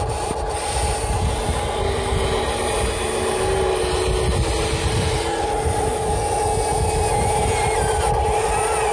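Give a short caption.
Huina radio-controlled excavator's electric motors running with a steady whine as it digs and swings to load dirt into a model dump truck, over an uneven low rumble.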